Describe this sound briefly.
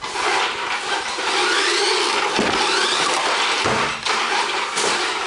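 Electric RC monster truck on a Tamiya TL-01 chassis with a 540 stock brushed motor, driving across a tiled floor: the motor and drivetrain whine rises and falls as it speeds up and slows, over the rumble of its big tyres. Four sharp knocks come at intervals.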